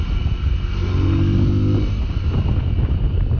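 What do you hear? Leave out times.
A 2021 Sinnis Terrain 125's single-cylinder engine running while riding, with wind on the microphone.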